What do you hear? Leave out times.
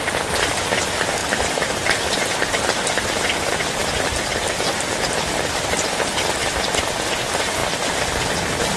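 Steady rain falling, with scattered ticks of individual drops.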